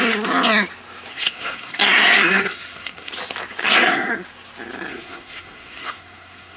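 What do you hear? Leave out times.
Chihuahua growling in short, rasping bouts, about a dozen of them with brief pauses between, while mouthing a person's hands: play-growling during friendly roughhousing, not aggression.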